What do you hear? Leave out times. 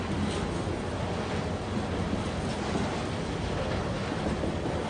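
Freight train cars rolling along the rails in a steady, continuous rumble.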